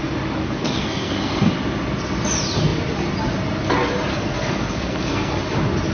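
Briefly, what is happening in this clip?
Cement roof tile pressing machines running with a steady hum, with sharp metal clanks of tile pallets and moulds being handled.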